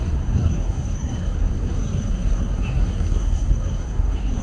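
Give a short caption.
Open-air ambience during a walk.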